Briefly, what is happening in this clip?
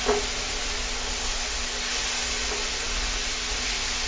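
Chopped tomatoes, onions, mint and coriander sizzling in hot oil in a frying pan as a spatula stirs them.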